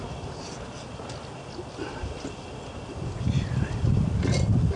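Four-inch steel G-clamp being screwed down onto a plank on a workbench, with a couple of small sharp clicks about four and a half seconds in. A low rumble rises from about three and a half seconds in.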